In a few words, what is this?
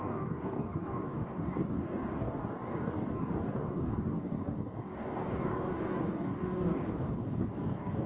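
jet airliner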